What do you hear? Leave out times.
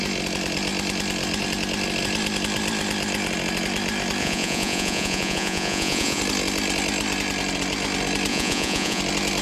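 Stihl chainsaw running at high revs, cutting into a massive maple log.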